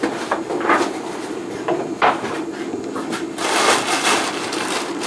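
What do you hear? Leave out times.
Two sharp knocks at a changing-room locker.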